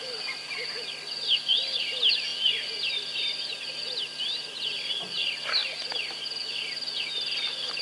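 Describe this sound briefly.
Night insect chorus: crickets holding a steady high trill, with many short chirps layered over it. A faint steady low hum runs underneath.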